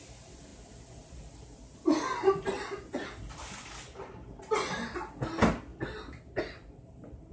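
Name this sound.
cough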